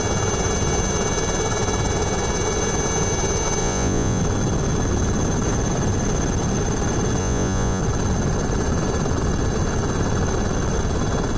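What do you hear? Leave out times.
Helicopter in flight: steady rotor beating with a dense low pulsing and thin steady high whining tones.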